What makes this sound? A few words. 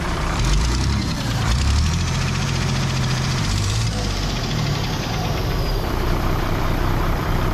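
diesel engine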